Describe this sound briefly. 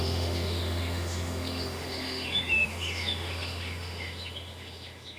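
Birdsong chirping over a low steady drone, as in a nature-ambience backing track.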